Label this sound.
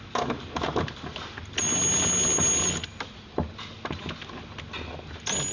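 screw gun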